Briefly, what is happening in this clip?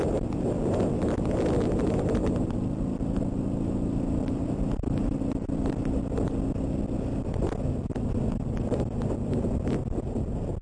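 Kawasaki Vulcan 800's V-twin engine under way.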